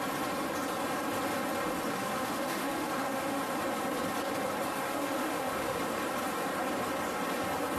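Steady rain falling on the installation, an even, unbroken rush of water with a faint steady hum beneath it.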